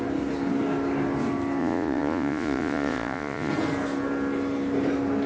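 A sustained instrumental drone: one low note held steadily with many overtones and no break or change in pitch.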